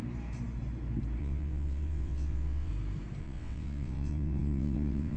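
Car engine and road noise heard from inside the cabin while driving: a steady low rumble, the engine note rising a little about three and a half seconds in.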